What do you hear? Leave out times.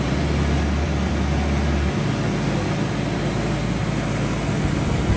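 Cessna 172 Skyhawk's piston engine and propeller running steadily in flight, heard inside the cabin as a loud, even drone: a steady low hum with a hiss of air over it.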